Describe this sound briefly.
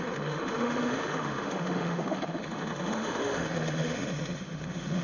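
Axial SCX10 III RC crawler's brushed 540 electric motor and gear drive whining.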